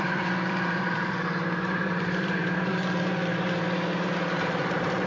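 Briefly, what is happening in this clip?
Sound decoder in a model Class 55 Deltic diesel locomotive, playing its engine sound steadily through an onboard loudspeaker.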